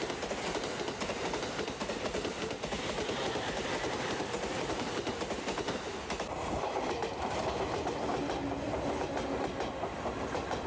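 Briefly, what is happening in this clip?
Electric trains passing close by, their steel wheels clattering over rail joints in a continuous run of knocks.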